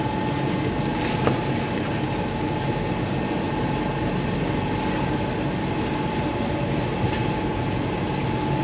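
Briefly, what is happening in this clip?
Paint mixer with vertical stirring shafts running steadily as it churns a tank of white paint: a constant mechanical drone with a steady whine.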